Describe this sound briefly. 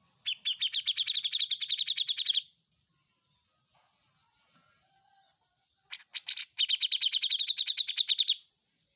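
Grey-cheeked bulbul (cucak jenggot) singing in loud bursts of rapid chattering trills.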